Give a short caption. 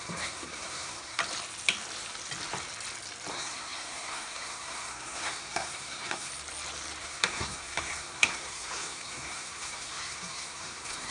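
Chicken pieces in a thick masala sizzling in a non-stick wok, stirred with a spatula that scrapes and clicks against the pan.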